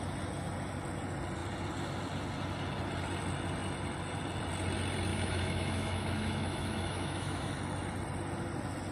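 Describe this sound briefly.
New Holland FX48 forage harvester running steadily under load while it chops whole corn plants and blows the chopped fodder into a trailer. The drone swells louder several times with a rising and falling high whine.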